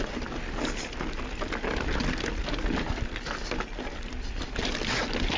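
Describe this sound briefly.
Orbea Rallon full-suspension mountain bike rolling over loose rock and scree.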